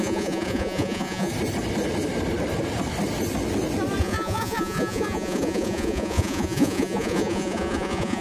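Tokyo Metro 05 series electric commuter train passing close by: a loud, steady rumble of wheels on rail. A brief higher-pitched squeal comes about halfway through.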